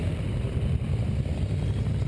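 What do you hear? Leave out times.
A procession of motorcycles riding past one after another, their engines overlapping, each engine note rising and falling as the bike accelerates through the turn.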